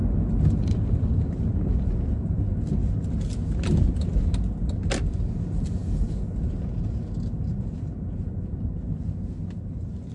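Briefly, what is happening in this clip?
Engine and road noise heard from inside the cabin of a Jeep Grand Cherokee with a 5.7 HEMI V8 on the move, a steady low rumble. A few sharp clicks or rattles cut through it.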